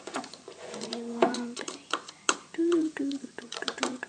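Metal hook tip clicking and scraping against a Rainbow Loom's plastic pins as rubber bands are worked over them, a scatter of small sharp clicks. Two short hums from a person's voice, one about a second in and one near three seconds.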